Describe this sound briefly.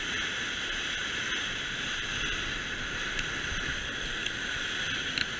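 Water rushing steadily over a dam spillway into the churning pool below, with a few faint clicks along the way.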